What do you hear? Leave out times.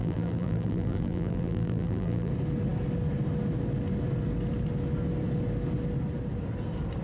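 Airbus A321-200 cabin noise at a window seat on descent: a steady roar of jet engines and airflow, with a thin, steady whine running through it.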